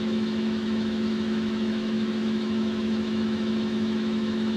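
Boxford centre lathe running free at 1100 RPM with no cut being taken: a steady machine hum with a strong low tone, a bit noisy.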